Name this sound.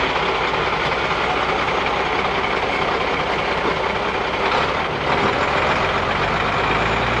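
truck engine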